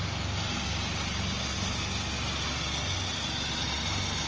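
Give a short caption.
Ferrari 612 Scaglietti's V12 engine idling steadily, a low, even running sound.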